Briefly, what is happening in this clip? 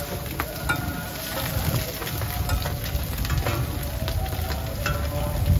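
Mussel and egg omelettes sizzling in oil on a large flat griddle, with metal spatulas now and then scraping and clicking against the pan.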